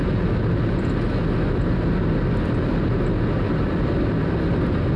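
Steady road and engine noise inside a moving car's cabin, a constant low rumble with no let-up.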